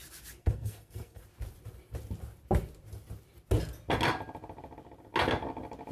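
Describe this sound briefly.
Soft brioche dough being kneaded by hand on a kitchen counter.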